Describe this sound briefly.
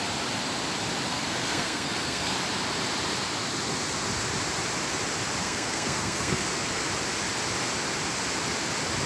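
Muddy river in flood rushing past in a loud, steady roar of churning water, with deeper surges now and then.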